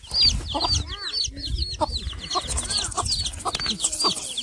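Chicks peeping without pause in short high cheeps, about three a second, with a mother hen's lower clucks mixed in.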